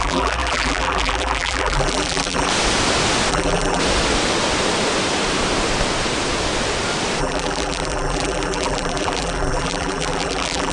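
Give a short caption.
Outdoor nature ambience: a steady rushing noise with faint crackles over a low rumble.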